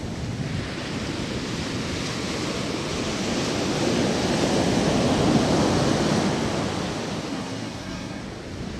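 Atlantic surf breaking on a sandy beach: a continuous rush of waves that swells about halfway through and eases briefly near the end.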